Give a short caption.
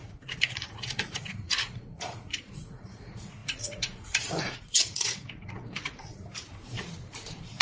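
Irregular sharp clicks and clacks of small plastic parts being handled and unclipped inside a UV printer's print-head carriage, over a low steady hum.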